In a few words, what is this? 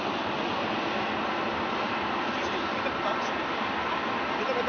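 football match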